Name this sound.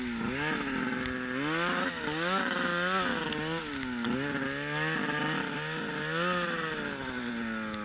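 snowmobile engine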